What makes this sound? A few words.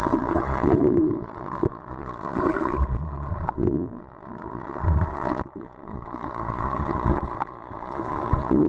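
underwater noise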